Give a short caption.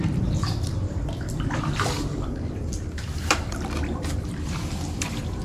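Kayak paddle strokes in calm water: splashes and drips from the blades at irregular intervals over a steady low rumble.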